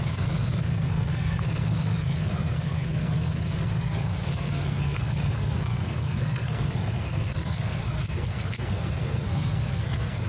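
Outdoor background: a steady low rumble under a thin, continuous high whine, with two sharp clicks about half a second apart roughly two-thirds of the way through.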